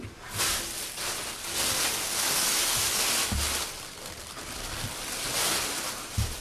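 Plastic bag rustling and crinkling as it is handled, coming in swells, with a few soft low thumps.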